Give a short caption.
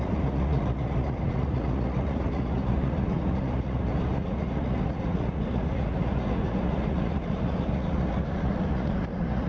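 Diesel locomotive engine running steadily as it hauls a train of open freight wagons slowly past, with the wagon wheels rolling over the rails.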